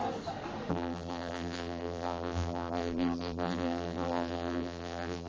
Universität Potsdam, Campus Golm, Mensa, das große Blabla
Das menschliche Ohr besitzt ca. 30.000 afferente Nervenfasern, die die Verarbeitung der eintreffenden Schallwellen zum Gehirn weiterleiten. Aber es besitzt auch ca. 500 efferente Nervenfasern, die das Gehör willentlich steuern können - das ist selektive Aufmerksamkeit. In der überfüllten Mensa bleibt so noch Konzentration für ein Gespräch mit der besten Freundin. Mein Dictaphon kann das natürlich nicht.